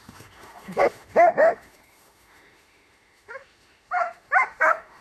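Dogs barking in play while chasing each other: three quick barks about half a second in, a faint one, then three more near the end.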